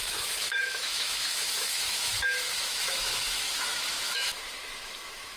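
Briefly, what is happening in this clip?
Whole spices sizzling in hot mustard oil in a pan while being stirred.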